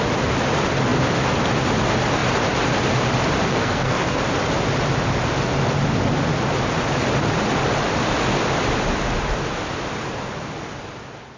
石門婚紗廣場, 富基里 Shimen District - Big waves
Big waves, sound of the waves
Zoom H4n+Rode NT4(soundmap 20120711-10 )
Shimen District, New Taipei City, Taiwan, 11 July 2012